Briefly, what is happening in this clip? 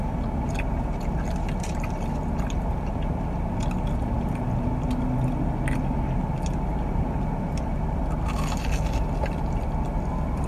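Chewing and small mouth and food clicks from people eating corn dogs, over a steady low rumble inside a car.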